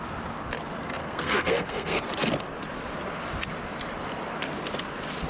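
Dry palm fronds and leaf bases rustling and scraping close to the microphone over steady wind noise, with scattered small cracks. A louder scraping rustle comes about one to two seconds in.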